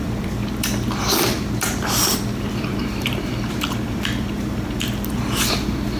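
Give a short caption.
Biting and chewing on a rotisserie chicken drumstick coated in nacho cheese sauce.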